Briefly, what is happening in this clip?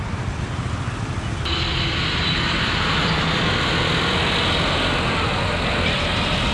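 Riding on a motorbike through city traffic: a steady, loud rush of wind over the microphone with engine and road noise.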